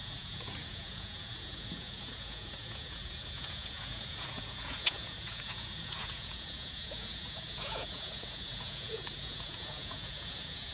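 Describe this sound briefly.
Steady high insect drone, with a low outdoor rumble underneath and a few faint ticks.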